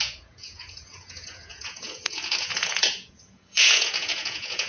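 A small ball thrown onto a terrazzo floor: a sharp knock about three and a half seconds in, then a fading rolling rattle. Before it come faint scuffing and a single click.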